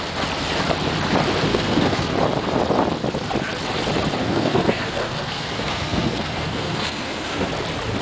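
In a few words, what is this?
boat engine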